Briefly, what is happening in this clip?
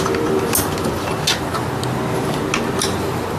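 Light, irregular metallic clicks of an Allen key working loose the engine-mount bolts on a scooter's small two-stroke engine.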